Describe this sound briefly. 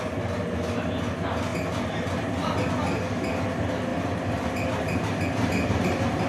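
Düwag GT6 tram running, heard from inside the passenger saloon: a rumble of wheels on the rails with scattered clicks from the track, under a motor whine that slowly rises in pitch as the tram gathers speed and falls again.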